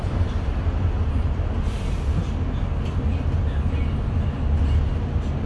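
Cabin sound of a 2018 Daewoo NEW BS090 city bus on the move: its GL08P compressed-natural-gas engine running with a steady low rumble under road noise. A brief hiss comes about two seconds in.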